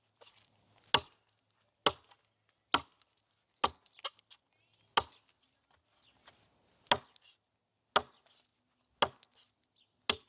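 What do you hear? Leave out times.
A heavy 12-inch, quarter-inch-thick 1095 carbon steel TOPS El Chete chopper biting into a log.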